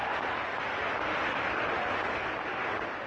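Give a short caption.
Audience applauding in a hall.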